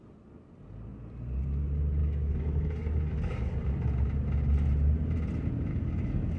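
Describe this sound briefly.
Engine and road noise heard inside a moving car.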